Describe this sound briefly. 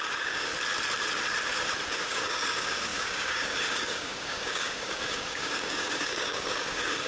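Underwater noise picked up by a submerged camera.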